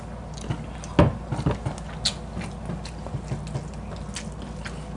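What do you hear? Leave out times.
Close-miked eating sounds of two people: chewing and biting, with many short wet clicks and smacks scattered throughout over a steady low hum.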